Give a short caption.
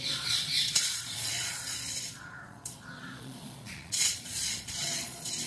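Fingers rubbing and stirring dry flour mix in a steel bowl: irregular bouts of gritty scraping and rustling against the metal.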